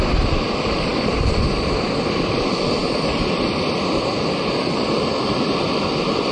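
Backpacking canister gas stove burning steadily under a pot of water, a continuous hiss, with two low thumps in the first second and a half.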